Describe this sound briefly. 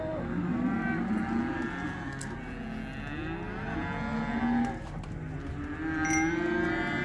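Many cattle mooing at once, their long calls overlapping without a break.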